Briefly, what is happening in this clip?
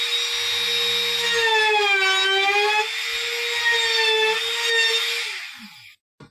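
A high-speed electric power tool motor running with a steady high whine.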